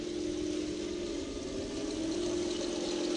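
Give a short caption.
Radio-controlled Walker Bulldog light tank running.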